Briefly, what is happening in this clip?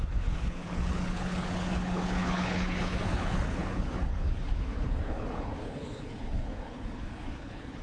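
Rolls-Royce Trent 1000 jet engines of a Boeing 787-8 airliner running at taxi power as it turns onto the runway.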